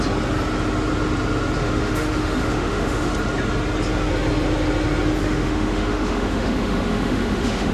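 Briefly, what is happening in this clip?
Steady mechanical hum with a constant low tone, with a few faint clicks.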